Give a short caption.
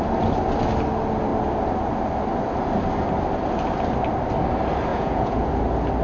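Cabin sound of a SOR C 9.5 diesel bus under way: steady engine and road noise, with a few short knocks along the way.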